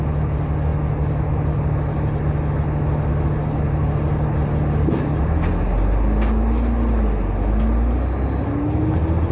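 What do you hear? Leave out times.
Diesel engine of an Alexander Dennis Enviro500 MMC double-decker bus, heard from inside the bus. It idles steadily.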